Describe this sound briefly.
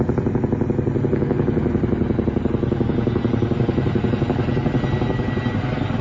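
Chinook tandem-rotor helicopter passing close, its rotor blades making a loud, steady, rapid thudding beat.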